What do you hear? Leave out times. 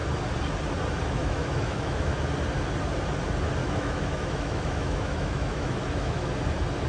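Steady rushing cockpit noise inside a Boeing 747-400 flight deck on approach, with airflow and ventilation noise heaviest in the low end and a faint steady hum.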